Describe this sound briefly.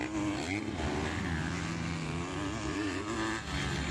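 Several motocross dirt bike engines revving up and down together, their pitches rising and falling and overlapping as the bikes accelerate and back off around the track.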